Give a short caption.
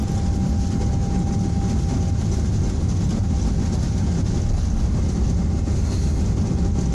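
The Boeing 777's twin Rolls-Royce Trent 800 turbofan engines heard from inside the cabin during the takeoff roll.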